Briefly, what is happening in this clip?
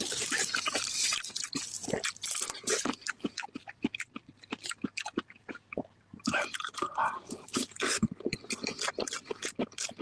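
Close-miked chewing of a mouthful of food.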